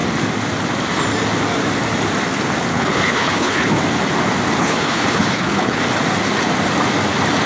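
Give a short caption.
Bulk carrier passing close by: a steady low drone from the ship under the rush of its bow wave and wash along the hull, with wind on the microphone.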